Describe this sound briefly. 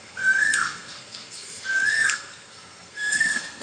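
A bird calling over and over.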